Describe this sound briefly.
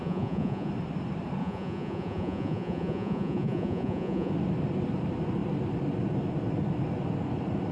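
Boeing 747-8 freighter's four GEnx turbofan engines passing overhead.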